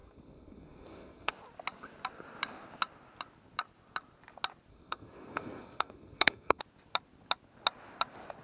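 Small reel of an ice-fishing rod being wound by hand, its clicker ticking about two to three times a second, starting about a second in and getting louder near the end.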